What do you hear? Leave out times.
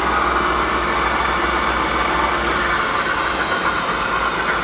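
Takisawa LA-250 CNC lathe spindle running up to speed.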